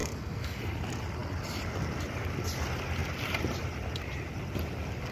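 Steady low rumbling noise of inline skate wheels rolling fast over stone paving, mixed with wind on the microphone, with a few faint ticks.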